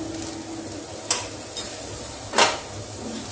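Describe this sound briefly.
Cooking utensils knocking against a non-stick wok of simmering soup while stirring in butter.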